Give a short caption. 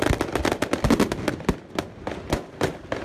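Aerial firework shells bursting.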